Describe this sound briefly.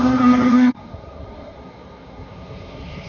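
ÖBB class 1016 Taurus electric locomotive hauling Intercity coaches running in close by.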